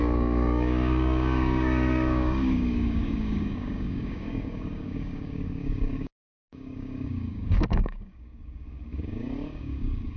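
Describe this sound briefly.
Sport motorcycle engine, heard on board, revving up and falling back again and again as the rider accelerates and shifts.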